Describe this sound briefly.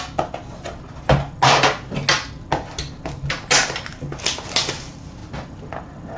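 Plastic shrink wrap being cut and pulled off a sealed metal trading-card tin, crinkling in irregular crackles, with clicks and taps as the tin is handled and opened.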